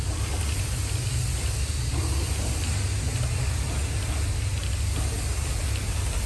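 Loud, deep, steady rumble of a simulated earthquake effect, the low end dominating throughout.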